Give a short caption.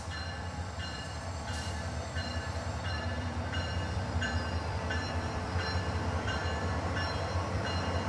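SunRail diesel locomotive sounding a few short horn blasts.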